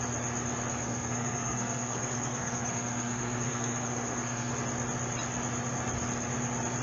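Steady background noise: a low hum with a continuous high-pitched tone above it.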